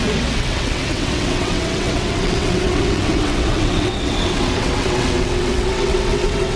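Rubber-tyred MP05 metro train running through the tunnel, heard from inside the car: a loud, steady rumble and rush with a motor whine that rises slightly about halfway through.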